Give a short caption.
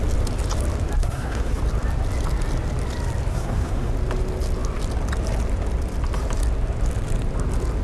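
Small clicks and crackles of roast chicken being torn apart with plastic-gloved hands and chewed, over a steady low rumble of wind on the microphone.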